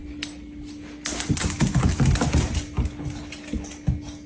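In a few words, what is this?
dog claws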